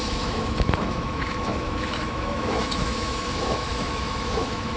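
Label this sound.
machinery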